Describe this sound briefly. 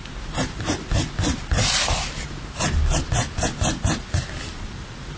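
Faber-Castell Polychromos coloured pencil hatching on paper.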